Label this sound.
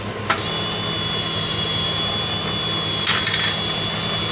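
conveyor motor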